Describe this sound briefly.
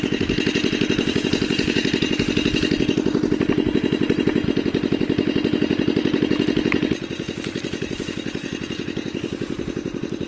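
A small engine running steadily with a fast, even thumping beat.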